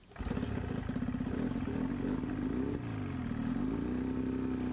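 Military outboard engine starting for the first time on its cleaned and refitted carburettor. It catches about half a second in and runs steadily, its speed dipping and rising again around three seconds in as the throttle is worked.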